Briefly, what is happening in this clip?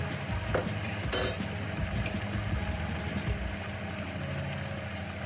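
Pot of spaghetti boiling and tomato sauce simmering on the hob over a steady low hum.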